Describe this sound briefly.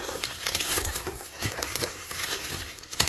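Close rustling and scraping handling noise: a hand-held phone microphone rubbing on clothing and pack straps while branches and twigs brush past during a climb through brush. The crackling goes on irregularly.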